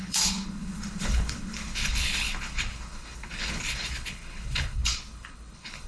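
Hand tool and fingers working at a bicycle's bolt-on rear axle bolts, giving light scattered clicks and scrapes, with a sharper click about half a second in and another about five seconds in. A low steady hum runs underneath.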